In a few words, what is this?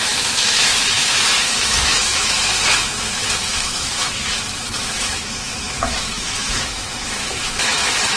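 frying meat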